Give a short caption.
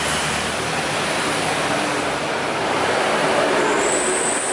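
Heavy trucks and other motor vehicles passing close by on a busy highway.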